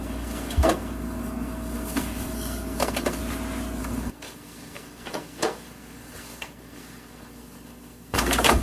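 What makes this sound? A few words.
hum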